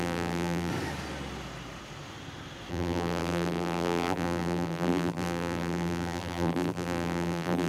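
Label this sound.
car engine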